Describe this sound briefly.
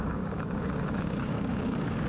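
Briggs & Stratton LO206 single-cylinder four-stroke kart engine running at racing speed, heard from on board, its note dropping and rising again as the kart brakes and accelerates through the corners. Other karts' engines run close by in the pack.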